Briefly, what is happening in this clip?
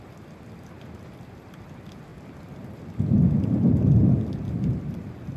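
Steady rain with rolling thunder.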